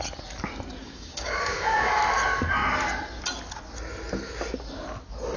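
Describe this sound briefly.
Metal spoon and fork clicking and scraping on a plate.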